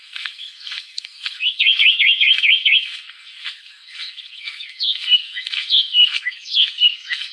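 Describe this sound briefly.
Woodland songbirds singing: a mix of chirps, sweeping whistled notes and trills from several birds.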